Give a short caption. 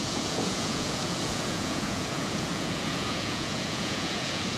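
Ocean surf breaking and washing through the shallows: a steady rushing roar of whitewater.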